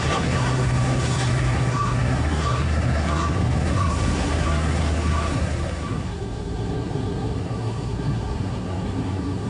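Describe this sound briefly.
Nissan Diesel dump truck's diesel engine running loud as it passes close by.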